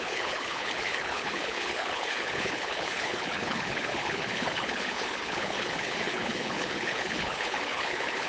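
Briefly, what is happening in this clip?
Mountain valley stream flowing over rocks, a steady, even babble of running water.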